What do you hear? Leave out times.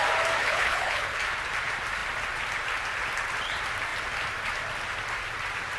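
A crowd cheering and clapping as the Falcon 9 passes max-Q.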